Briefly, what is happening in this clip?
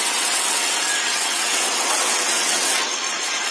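Sawmill machine cutting timber beams fed through on a roller conveyor: a loud, steady rush of saw noise that runs without pause.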